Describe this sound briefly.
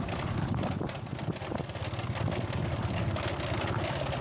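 A vehicle's engine running steadily while travelling, with road and wind noise and several sharp knocks and rattles.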